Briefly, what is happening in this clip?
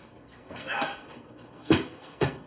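Metal forks scraping and tapping on plates as people eat, with scattered sharp clinks.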